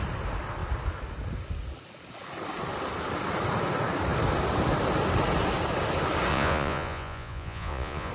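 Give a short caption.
Sea waves washing in on a shore.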